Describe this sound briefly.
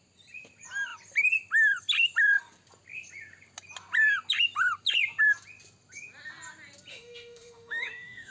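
White-rumped shama (murai batu) singing continuously in bursts of rapid, varied whistles, chirps and harsher notes, with short pauses between phrases.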